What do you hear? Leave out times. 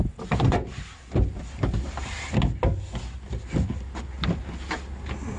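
Plastic rear side interior trim panel of a Toyota FJ Cruiser being pressed back into place by hand: an irregular series of sharp pops and knocks as its hidden push-in fasteners snap home, with rubbing and handling of the panel in between.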